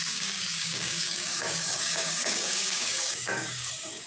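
Chopped shallots and curry leaves sizzling in hot oil in a stainless-steel kadai, a steady hiss with a few sharp clicks. Near the end they are stirred with a wooden spatula.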